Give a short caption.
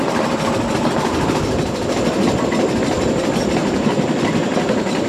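Ride-on scale live-steam train rolling along its small-gauge track, heard from one of the riding cars: a steady rumble and clatter of the cars' wheels on the rails.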